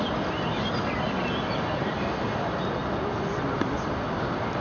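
Steady outdoor crowd noise: a murmur of distant voices with no nearby speech, and a single small click about four seconds in.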